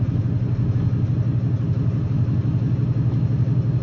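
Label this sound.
locomotive engine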